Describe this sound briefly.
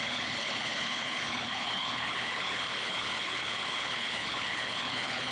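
Kawasaki ZX-10R inline-four engine idling steadily on its stand after an engine rebuild.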